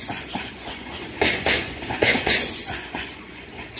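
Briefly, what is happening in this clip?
Loaded container wagons of a freight train rolling past, their wheels clacking in repeated clusters over the track, with a high hiss.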